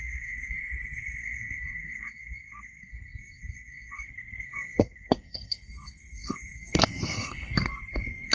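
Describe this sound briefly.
Steady night chorus of insects and frogs, a shrill trill held at two pitches, with clicks and knocks from a phone mount being handled and fitted on a motorcycle handlebar.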